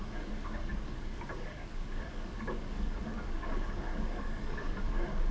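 Cat chewing chicken scraps: small, irregular crunching clicks, over a steady low rumble.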